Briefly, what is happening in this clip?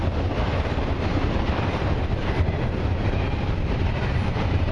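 Double-stack intermodal container well cars rolling past on steel wheels: a steady rumble and rattle of wheels on rail, with intermittent clickety-clack.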